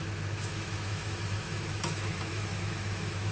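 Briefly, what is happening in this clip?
A steady low hum from a running kitchen appliance, with a few sharp knocks of a serving spoon against stainless steel pots as cooked farfalle is scooped from one pot into the sauce.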